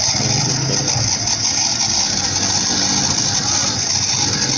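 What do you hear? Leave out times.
A bench grinder fitted with a wire brush wheel runs steadily while dismantled Honda CD70 crankshaft parts are pressed against it to scrub off dirt. It makes a constant high scratching sound over the motor's hum.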